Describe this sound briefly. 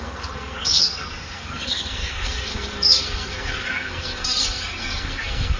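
Honeybees buzzing around the hive entrance with a faint, steady hum, while small birds chirp and sing throughout.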